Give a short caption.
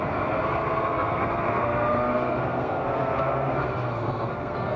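Car engine and tyre noise heard from inside the cabin while driving on a snowy road.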